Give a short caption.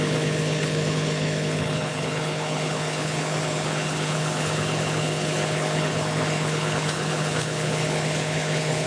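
Electric centrifugal juicer running as kale, parsley and coriander leaves are pushed down its feed chute: a steady motor hum over a rough shredding hiss.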